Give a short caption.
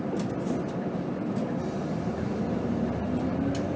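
2007 Scania K270 bus's diesel engine running steadily while stopped, heard from inside the cab.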